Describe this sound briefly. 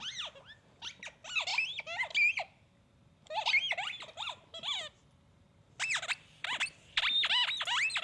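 A squeaky dog toy squeaking over and over as an English Bull Terrier chews it, in quick irregular runs of wavering high-pitched squeaks.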